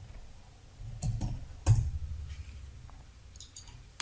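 A few scattered computer keyboard keystrokes, short sharp clicks with the loudest about two seconds in and a small cluster near the end.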